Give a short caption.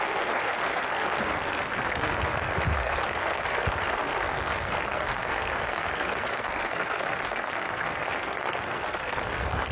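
Large crowd applauding steadily.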